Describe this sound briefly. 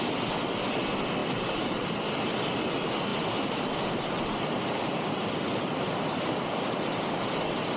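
Shallow rocky stream rushing over stones, a steady loud wash of water.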